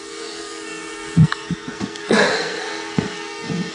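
DJI Mavic Mini drone hovering overhead, a steady propeller hum. Several short knocks and taps from hands handling the remote controller and its phone screen sit on top, the loudest about one and a half seconds in and a little after two seconds.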